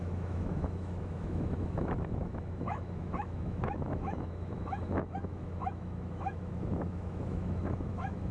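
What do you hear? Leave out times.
Boat engine running steadily under wind on the microphone and rushing wake water.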